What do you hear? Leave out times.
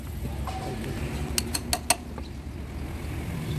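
Steel hand tools clinking against a truck gearbox.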